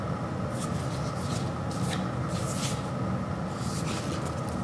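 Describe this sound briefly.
Paper record sleeve being handled: short rustles and scrapes come and go.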